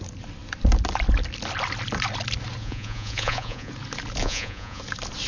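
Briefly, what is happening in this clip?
Sand cement crumbling and sprinkling from hands into a basin of water, with gritty crackling and small splashes as the grains and lumps hit the water.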